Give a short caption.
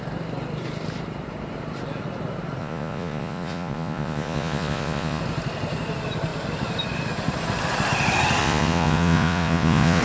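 Motorcycle engine running, growing louder as it approaches, with voices of a gathered crowd in the background.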